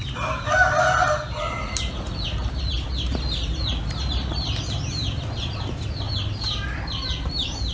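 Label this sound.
rooster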